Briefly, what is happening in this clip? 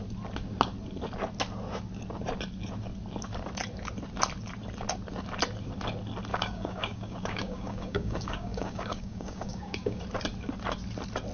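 Close-miked eating: a chicken leg in curry bitten and chewed, with wet chewing clicks and the hand squishing khichuri rice and curry on the plate, over a steady low hum.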